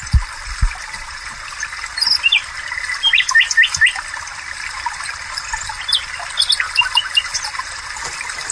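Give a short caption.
Small birds chirping and trilling.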